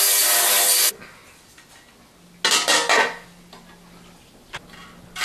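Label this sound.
ultrasonic cleaner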